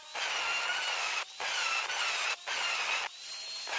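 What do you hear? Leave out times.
Electric drill spinning a metal part clamped in its chuck, used as a makeshift lathe, with high-pitched metal squealing that wavers in pitch. The sound changes suddenly several times.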